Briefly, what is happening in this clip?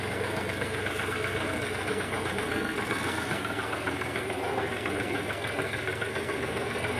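Fiat 480 tractor's three-cylinder diesel engine running steadily as the tractor is driven, heard from the driver's seat.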